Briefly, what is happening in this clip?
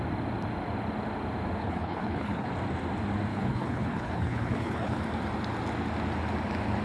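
Diesel freight locomotives approaching, their engine rumble growing steadily louder.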